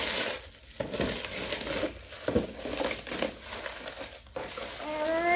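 Thin black plastic shipping bag crinkling and rustling in uneven bursts as it is pulled open and a boxed item is drawn out.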